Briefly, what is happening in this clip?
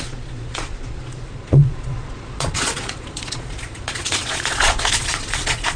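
Foil trading-card pack wrappers being torn open and crinkled by hand.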